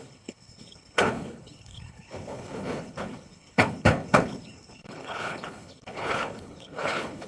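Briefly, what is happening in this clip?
Corrugated steel roofing sheets knocking, clicking and clattering as they are handled and knelt on.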